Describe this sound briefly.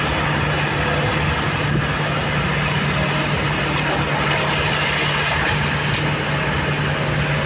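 Kobelco hydraulic excavator's diesel engine running steadily.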